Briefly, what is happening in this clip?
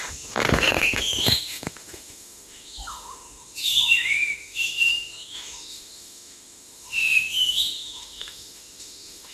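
Birds chirping and calling throughout in short, quick rising and falling notes, with a few sharp knocks now and then.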